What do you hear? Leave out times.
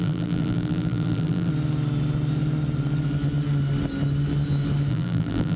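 Quadcopter's electric motors and propellers buzzing steadily, heard close up from on board, the pitch wavering a little as the throttle shifts.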